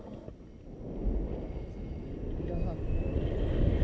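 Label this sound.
wind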